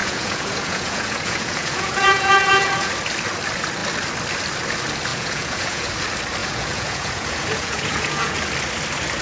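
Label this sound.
car horn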